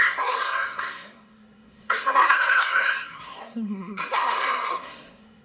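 A toddler girl laughing in four bursts, with a man's voice briefly among them about halfway through.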